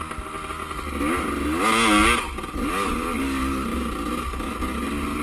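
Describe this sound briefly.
Enduro motorcycle engine close up on the riding bike, revving up and down repeatedly as it rides a rough hillside trail.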